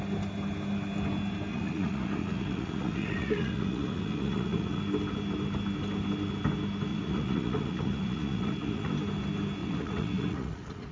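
Samsung washing machine's motor turning the drum during a heavy wash cycle: a steady hum with a faint high whine for about eleven seconds, then stopping.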